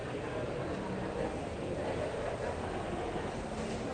Medellin Metro Outside Walla Quad
Walla from outside of a Medellin's metro station Quad. Recorded with Zoom H3-VR.
Ambience, Crowd, Metro-Outside, Subway, Waiting-Subway, Walla